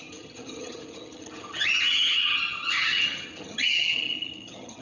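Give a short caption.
Cockatiels in a cage calling again and again: short, high screechy calls that come in quick runs of two or three, with brief pauses between.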